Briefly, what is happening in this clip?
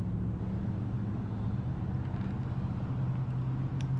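A motor vehicle's engine humming steadily.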